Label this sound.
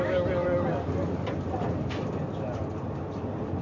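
voices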